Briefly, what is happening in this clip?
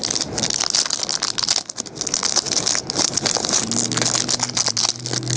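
Foil pack of 2011 Absolute Football trading cards being torn open and the cards pulled out and handled: a run of crinkling, rustling and crackling.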